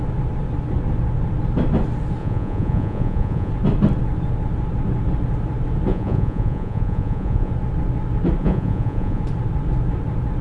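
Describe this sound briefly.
Onboard running sound of a JR East KiHa 110 diesel railcar: its Niigata DMF13HZA turbo diesel engine runs steadily over a continuous rumble.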